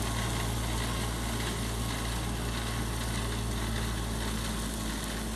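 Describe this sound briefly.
Battery-electric Rino ride-on tool carrier running its front flail mower through tall grass: a steady machine hum with a few held tones over the hiss of the rotor. It fades slowly as the machine moves away.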